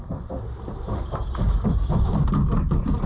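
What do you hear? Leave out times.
Footsteps on dirt and the clatter of carried gear as an airsoft player moves through a course, an uneven run of scuffs, clicks and knocks over a steady low rumble.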